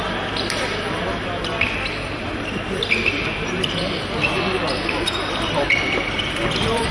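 Foil fencers' footwork on the piste: shoes tapping and thudding as they step back and forth, with a few short squeaks and sharp clicks, over a steady murmur of voices in a large hall.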